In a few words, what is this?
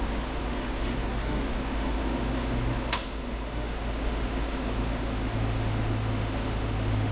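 heat press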